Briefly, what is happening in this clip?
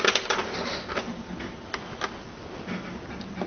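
Scattered light clicks and knocks as a dishwasher's front door panel and its fittings are handled and shifted to line up the screw holes.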